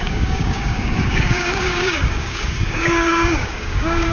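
Electric motors of small radio-controlled speedboats whining at speed; the pitch drops twice as the throttle is eased, then climbs back and holds steady. Wind rumble on the microphone underneath.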